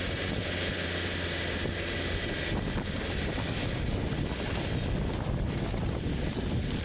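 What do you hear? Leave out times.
Frontera 4x4's engine running at low speed as it drives along a rutted, muddy off-road track, with wind rushing over the microphone.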